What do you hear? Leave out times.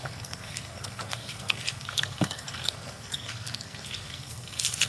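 A long-tailed macaque eating a red fruit close to the microphone: many short wet smacks and crunchy clicks of chewing and handling the husk.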